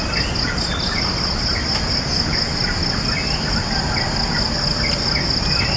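Evening outdoor ambience: a steady high-pitched insect chorus, like crickets, trilling continuously, with short bird chirps scattered through and a low background rumble. It starts suddenly a moment in.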